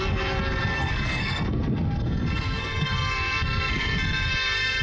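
Truck air horns sounding together in a long, held chord from an approaching convoy of lorries, over a low rumble.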